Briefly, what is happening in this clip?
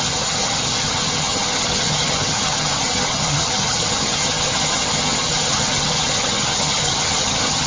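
Thin slices of meat sizzling steadily in a frying pan of sauce, stirred with chopsticks: a constant high hiss.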